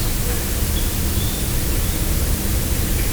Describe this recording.
Inside church with blackbird calls outside ... lavalier mics in parabolic ... background noise ... bird calls ... pheasant ...